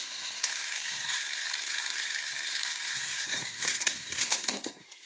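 Battery-powered Thomas & Friends toy engines' motors whirring steadily as their wheels rattle along plastic track, with several clattering knocks near the end.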